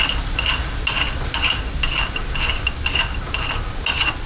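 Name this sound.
axle nut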